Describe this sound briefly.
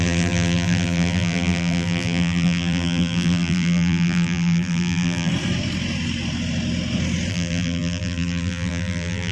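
Excavator's diesel engine running steadily with a low, even hum.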